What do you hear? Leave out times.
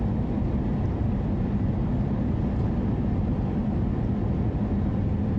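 Steady low rumble of engines and rushing air heard inside the cabin of an Airbus A321neo airliner with Pratt & Whitney PW1100G geared turbofans, descending on final approach.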